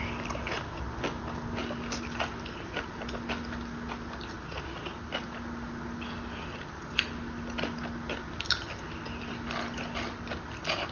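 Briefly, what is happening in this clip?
Close-miked chewing and biting of tacos topped with crunchy Takis: quiet mouth sounds with scattered sharp crunches and clicks.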